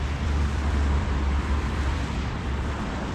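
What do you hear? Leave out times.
Street traffic on a wet, slushy road: a steady hiss of car tyres through slush.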